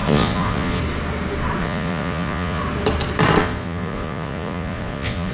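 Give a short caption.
Small metal hand tools and parts clinking as they are picked up and set down on a work table: a few light clicks.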